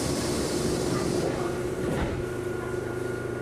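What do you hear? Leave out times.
Kintetsu 3200 series train standing at a subway platform before departure.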